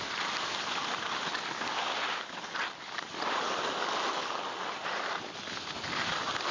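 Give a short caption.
Wind rushing over the camera's microphone and skis scraping and carving on groomed snow during a fast downhill run on skis: a loud, continuous rushing noise that rises and falls with the turns.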